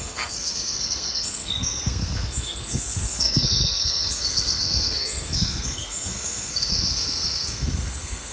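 Songbirds singing in woodland: a run of short, rapid, high-pitched trilled phrases, one after another, over a low, uneven rumble.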